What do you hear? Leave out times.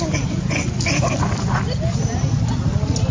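Macaques giving short squeaks and grunts during a squabble, over a steady low rumble.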